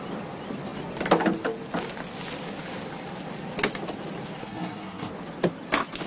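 Car door handling on a stopped car: a few sharp clicks and knocks of the door latch and door, spread out, with the loudest cluster about a second in.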